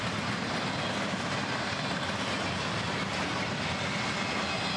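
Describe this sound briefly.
Double-stack intermodal freight train's well cars rolling past: a loud, steady noise of steel wheels on rail.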